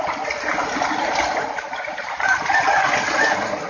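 Muddy pond water splashing and streaming through a seine net as it is hauled up with a catch of pangasius catfish.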